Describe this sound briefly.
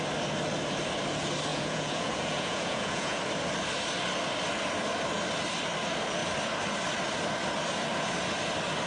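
Boeing 737-800's CFM56-7B turbofan engines running at taxi power, a steady, even jet noise.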